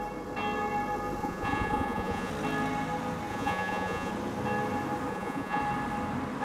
Place du Breuil, Pont-en-Royans, France - Midi à Pont en Royan
center of the village, it is midday the church bell is manifesting itself
Il est midi à Pont en Royan la cloche de l'église se manifeste